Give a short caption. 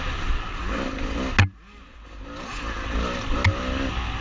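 Dirt bike engine revving up and down as it is ridden over rough ground, with several sharp knocks and clatter from bumps.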